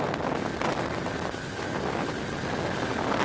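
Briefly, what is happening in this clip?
Pegasus Quik flexwing microlight in flight: its Rotax 912S engine running steadily under heavy wind rush on the microphone, which swells in strong gusts several times.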